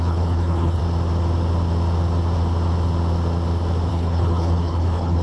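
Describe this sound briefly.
Cessna 172N's four-cylinder Lycoming engine and propeller droning steadily in flight, heard from inside the cockpit.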